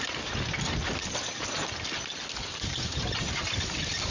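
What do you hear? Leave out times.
Steel spring-tooth harrow dragging through plowed soil behind a horse-drawn forecart, its teeth and frame rattling and scraping with many small clicks and knocks over a low rumble.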